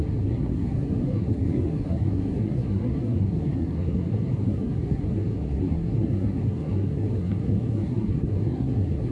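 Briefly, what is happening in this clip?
Airliner cabin noise heard from a passenger seat on the approach to landing: a steady low rumble of engines and rushing air, with a faint steady hum above it.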